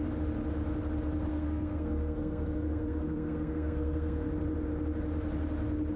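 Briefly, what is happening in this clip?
Amphibious gyroplane's engine and propeller running steadily in level flight: a loud, even drone with a steady hum over a low rumble.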